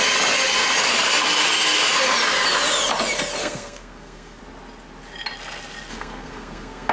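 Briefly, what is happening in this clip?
Black & Decker PowerPro electric hand mixer running at a steady speed, its beaters creaming brown sugar and butter in a glass bowl, with a steady whine.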